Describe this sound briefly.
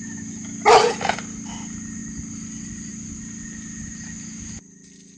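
Night insect chorus, crickets among them: a steady high-pitched ringing with pulsing chirps lower down, over a low steady hum.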